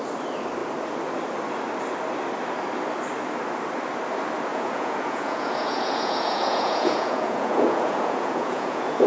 Suffex Green Ln NW, Atlanta, GA, USA - Entrance Hall Ambience
A recording made under a set of stairs in the entrance hall of an apartment complex. You can hear people walking past the recorder, the slamming of doors, keys jingling, etc. The recording was made with the onboard stereo mics of a Tascam Dr-22WL, a mini tripod and a "dead cat" windscreen. A low cut was applied to cut out the rumble of footsteps and nearby traffic.
5 February 2019, ~17:00